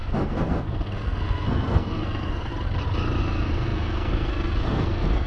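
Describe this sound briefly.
Motorcycle riding along a sandy dirt track, recorded on a helmet-mounted camera: the engine runs under heavy wind rumble on the microphone.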